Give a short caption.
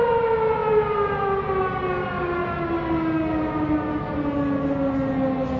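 Electromechanical outdoor warning siren winding down after sounding the noon signal.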